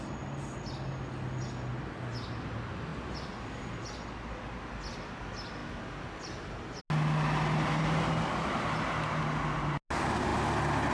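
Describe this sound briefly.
Car engines in street traffic: engines idling and pulling away.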